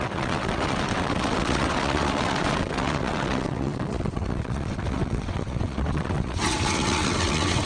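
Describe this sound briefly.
Wind and road noise from a car pacing the train.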